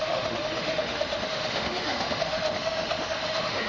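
Live-steam ride-on miniature locomotive running past close by while hauling passenger cars, with a quick, even beat over a steady held mid-pitched tone.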